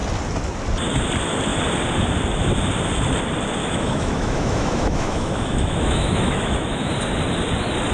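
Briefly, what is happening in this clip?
Whitewater rapids rushing and splashing loud and close around a kayak running them, water spraying over the boat and the action camera. A steady, dense rush with no let-up.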